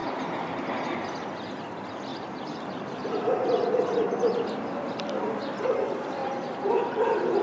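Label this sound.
dog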